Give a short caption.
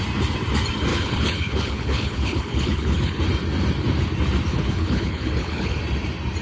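Coal train gondola cars rolling past: a steady low rumble of steel wheels on rail.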